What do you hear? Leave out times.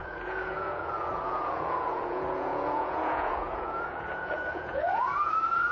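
Police car siren on a slow wail.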